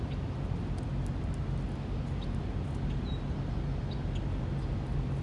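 Steady low outdoor rumble, with a few faint, short high chirps from small birds scattered through it, one a little past the middle.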